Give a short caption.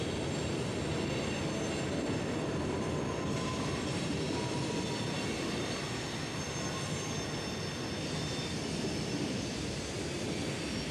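Freight train rolling past, a steady rumble of wheels on rail with high-pitched wheel squeals that come and go at several pitches.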